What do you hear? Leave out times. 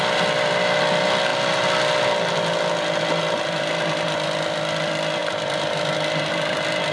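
Small outboard motor running on its own at a raised idle, its idle speed screw turned up to keep it from stalling, with a slightly uneven note.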